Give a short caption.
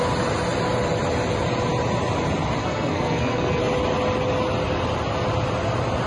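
Heavy diesel tipper trucks running steadily while towing a very heavy load, a constant engine drone with a held whine.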